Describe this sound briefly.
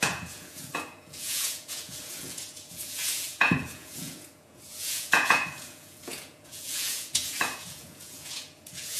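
Plain wooden rolling pin rolled back and forth over a thin sheet of dough on baking paper.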